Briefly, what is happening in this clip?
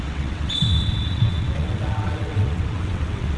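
Basketball-court hall ambience during a pickup game.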